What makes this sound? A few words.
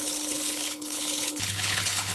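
whisk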